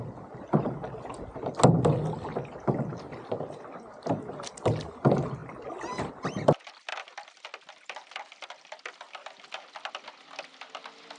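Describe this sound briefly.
Lake water slapping and splashing irregularly against the hull of a small boat under way, over a low steady hum.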